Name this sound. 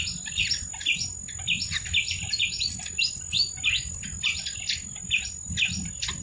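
bird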